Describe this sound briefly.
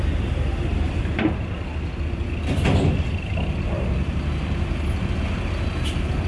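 Large coach's diesel engine idling close by with a steady low rumble.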